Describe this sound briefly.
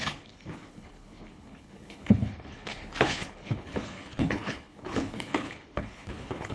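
Handling and unpacking a parcel of trainers: scattered knocks and clunks of cardboard and shoe boxes being moved.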